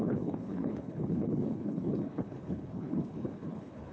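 Wind buffeting the microphone: an uneven low noise that rises and falls in gusts.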